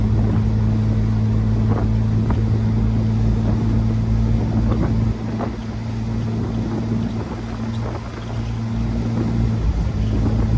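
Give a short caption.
Fiat 124 Spider's 2.0-litre twin-cam four, with a 34ADF carburettor and ANSA muffler, pulling at highway speed.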